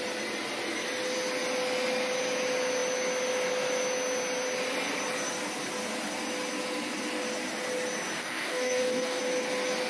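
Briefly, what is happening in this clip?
Hoover Power Scrub Deluxe FH50150 carpet washer's suction motor spinning up and running steadily with a whine, pulling excess water out of the carpet on a drying pass with the solution trigger not pressed.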